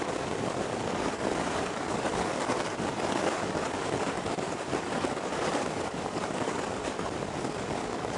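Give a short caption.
Steady rush of wind noise on a motorcycle-mounted camera's microphone while riding at road speed, mixed with the bike's engine and tyre noise.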